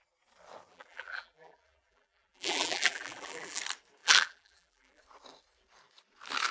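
Plastic wrapper of a dry-eat instant noodle snack torn open and rustled for about a second and a half, then crunching bites into the dry noodles, twice, the first sharp and loud.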